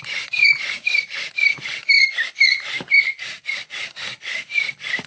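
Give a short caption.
Bow drill in use.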